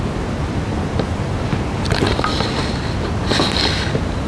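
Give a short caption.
Scattered light clicks and taps from handling.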